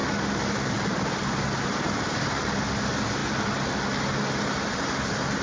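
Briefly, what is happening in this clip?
Helicopter turbines and rotors running steadily: a Sikorsky S-76 lifting off and flying away, mixed with a nearby AS350 AStar single-engine helicopter idling with its main rotor turning. It is a loud, even din, with a high turbine whine over a low rotor beat.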